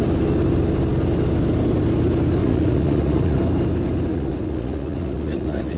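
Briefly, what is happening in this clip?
Lockheed L-1049 Super Constellation's Wright R-3350 radial piston engines and propellers in flight, heard from inside the cabin: a steady, loud, low drone of several deep tones.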